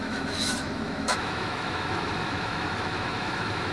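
Steady low hum of a kitchen range-hood exhaust fan over a flat-top griddle. A single short metallic click, a spatula against the griddle, comes a little over a second in.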